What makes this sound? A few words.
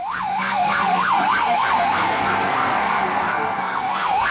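siren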